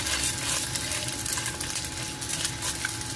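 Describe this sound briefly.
Chicken kebabs frying in shallow oil in a nonstick pan: a faint, steady sizzle with small crackles.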